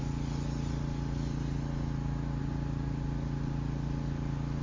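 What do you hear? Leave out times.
A steady engine drone under the hiss of a high-pressure water spray, which swells and fades as the wand works over a semi truck's wheels and tyres.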